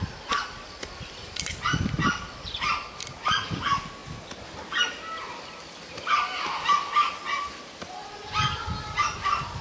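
A dog yipping and whimpering repeatedly in short high calls, a couple a second in bursts. A few dull chops of a machete into a green coconut's husk sound underneath.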